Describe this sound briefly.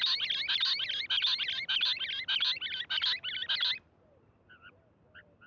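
Lahori quail call: a dense, rapid, high-pitched chattering trill.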